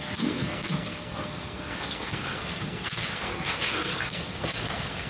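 Dog's claws clicking and tapping on a hard tile floor as a husky moves about playing with a cat: a handful of scattered sharp taps, faint overall.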